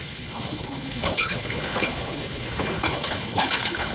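A metal spoon stirs and scrapes rice in a hot pot on a tabletop burner, clinking sharply against the pot about five times, once a second in and several times between three and four seconds in. Under it is a steady sizzle from the heated pot.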